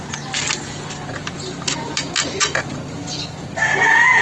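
A few short sharp clicks around two seconds in, then a rooster crows near the end, one long call.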